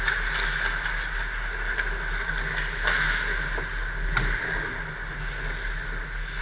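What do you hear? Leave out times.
Ice rink during hockey play: skate blades scraping and gliding on the ice, with a few sharp clacks, over a steady low hum.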